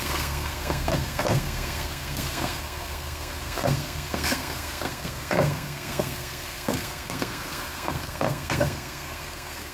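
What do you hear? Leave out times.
Water spinach and pork sizzling in a frying pan while a wooden spatula stirs and tosses it, with irregular knocks and scrapes of the spatula against the pan over the steady sizzle.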